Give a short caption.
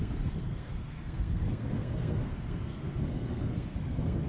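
Wind buffeting the microphone: a low, gusting rumble with no clear engine rhythm.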